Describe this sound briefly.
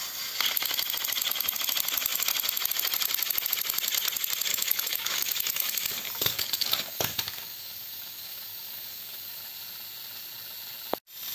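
Small battery-powered motors and plastic gearboxes of toy Thomas & Friends engines whirring steadily as the engines push against each other.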